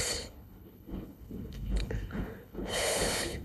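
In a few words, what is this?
mouth sipping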